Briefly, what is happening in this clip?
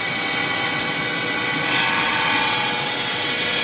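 CNC sanding machine for wooden chair legs running, a continuous hum with the rasp of sanding heads on wood.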